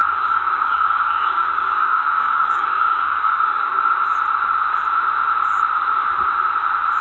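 A steady, even hiss with no rise or fall.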